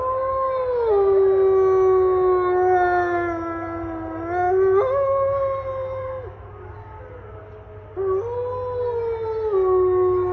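A wolfdog howling: two long howls with a pause of about two seconds between them. Each settles on a low held note, then steps up to a higher held note before trailing off.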